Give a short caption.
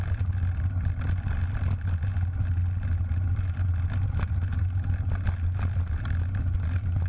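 Steady low wind rumble on a bike-mounted camera's microphone.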